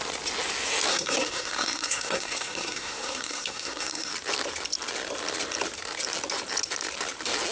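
Hands working a RAM handlebar camera mount and a small action camera in its plastic case: scattered clicks and taps with soft rustling.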